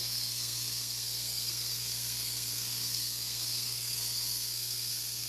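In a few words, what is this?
pressure washer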